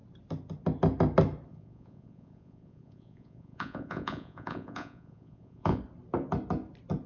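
A metal spoon stirring food colouring into water in cups, clinking against the sides in three quick runs of strikes: about half a second in, about three and a half seconds in, and again around five and a half to six and a half seconds in.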